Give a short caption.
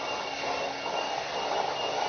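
Handheld electric mixer running steadily, its beaters whisking egg yolks, sugar and mascarpone into a cream in a glass bowl, with a constant high motor whine.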